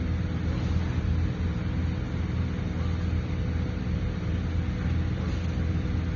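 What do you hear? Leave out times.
Steady low mechanical hum.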